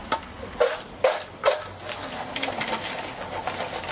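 A wire fry basket knocked four times against a stainless steel bowl, about two knocks a second, to shake the crinkle-cut fries out, followed by a lighter rattle of fries shifting in the metal bowl.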